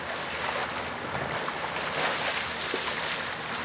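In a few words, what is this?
wading splashes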